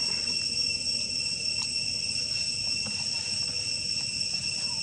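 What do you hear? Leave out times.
Steady, high-pitched insect drone, a chorus of several unbroken tones with no break.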